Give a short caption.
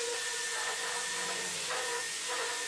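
Angle grinder fitted with a sanding drum running against the curved edge of a wooden strip: a steady motor whine over the hiss of abrasive on wood.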